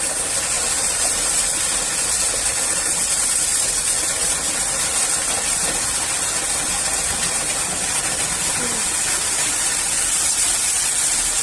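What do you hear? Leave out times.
Steady rush of water from a waterfall, an even hiss strongest in the highs.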